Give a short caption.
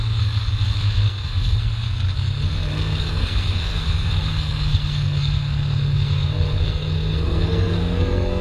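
BMW E30 318iS's four-cylinder engine pulling hard and revving up and down.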